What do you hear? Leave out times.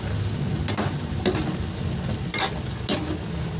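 Pork and vegetables sizzling in a metal wok while a metal spatula stirs them, scraping and clanking sharply against the pan many times.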